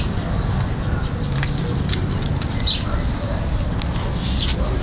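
Husky puppies giving short, high-pitched squeaks, about five spread over a few seconds, over a low steady background rumble.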